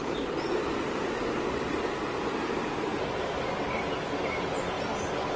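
Steady rush of flowing water, with a few faint, short high chirps.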